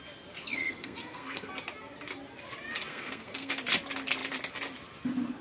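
A small plastic sachet crinkling in the hands as it is torn open, in short crackly rustles that bunch up around the middle. A bird gives a short falling call about half a second in, and birds call faintly in the background.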